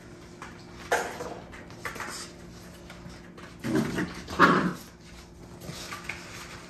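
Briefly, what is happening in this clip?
American bully puppies play-fighting, growling and whimpering in short bursts with quiet gaps between.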